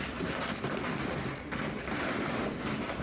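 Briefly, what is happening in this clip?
Rustling, crinkling and irregular soft knocks of a sewn tote bag being handled as its lining is pulled up through the open zippered pocket: vinyl, cork fabric and lining fabric rubbing against each other.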